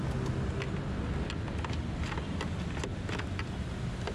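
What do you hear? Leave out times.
Automatic scooter on the move: steady engine drone with road noise.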